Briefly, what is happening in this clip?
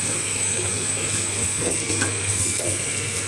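Automatic bottle filling and capping line running: a steady low hum and a constant high whine from the machinery.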